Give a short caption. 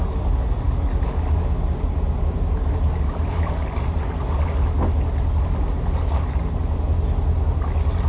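Twin 7.4-litre (454 cu in) GM-block V8 inboard engines of a Sea Ray 330 Sundancer running at low speed, a steady deep drone heard from the helm.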